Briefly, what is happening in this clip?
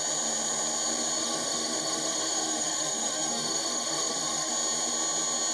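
Multirotor drone's electric motors and propellers running in flight, a loud steady drone with several held tones, heard close up from the camera carried on the drone.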